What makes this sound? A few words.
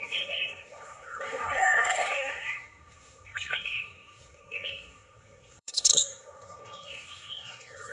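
oriole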